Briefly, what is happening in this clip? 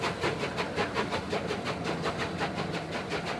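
Three-cylinder Bulleid Rebuilt Battle of Britain Pacific steam locomotive 34059 hauling its coaches past and away: a fast, even beat of exhaust and rolling wheels that is loudest as the engine passes and fades steadily as the train draws away.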